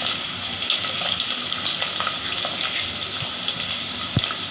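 Sliced onions frying in hot oil in a pot: a steady sizzling hiss with small crackles, and one knock near the end.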